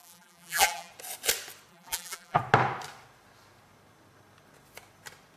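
Masking tape pulled off the roll and torn, in several short ripping pulls between about a half and two and a half seconds in, followed by a couple of faint taps as it is pressed down.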